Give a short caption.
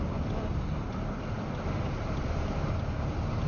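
Steady road and engine noise of a moving car, at an even level with no breaks.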